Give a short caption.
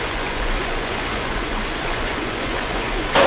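Steady rush of flowing river water.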